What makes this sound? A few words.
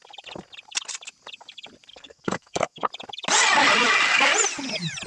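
router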